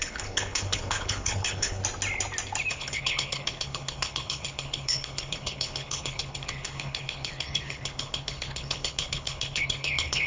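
Three eggs being beaten in a bowl, the utensil striking the bowl in rapid, regular clicks.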